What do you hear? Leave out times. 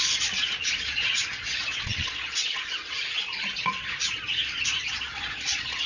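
Budgerigars chattering and chirping continuously, many birds calling at once.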